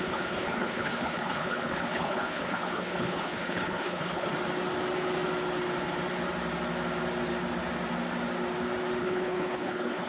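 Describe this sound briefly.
Factory Cat XR40C ride-on scrubber dryer running while it scrubs a wet concrete floor.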